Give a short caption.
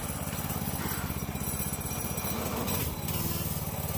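Small gas engine of a kid's go-kart running, a rapid, even putter of firing pulses.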